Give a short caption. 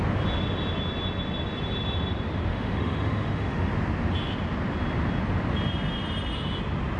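WAP-4 electric locomotive with its pantograph raised, its blowers and transformer running with a steady low hum.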